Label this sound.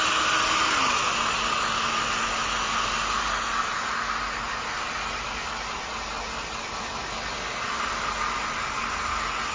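hair dryer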